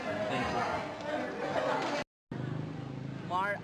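Only speech: a man talking, cut off abruptly by a brief silent gap about two seconds in, after which another man starts speaking.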